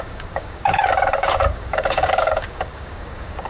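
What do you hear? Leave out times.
Weasels during a mating attempt.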